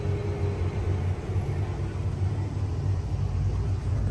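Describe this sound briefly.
Vector self-propelled sprayer's engine running steadily under load while driving across a field in third gear, heard as a low drone inside the cab.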